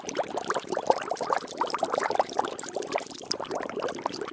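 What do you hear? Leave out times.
Water bubbling and splashing: a dense, steady patter of small plops and gurgles.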